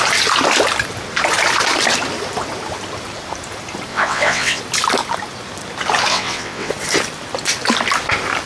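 Feet wading through shallow floodwater in a swamp forest: irregular splashes and sloshes from the steps, in uneven bunches with short pauses between, dying away near the end.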